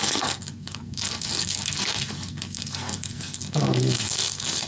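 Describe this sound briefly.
Rustling and crinkling of packaging in irregular spurts as hands handle a diamond painting kit's cardboard box and its wrapping.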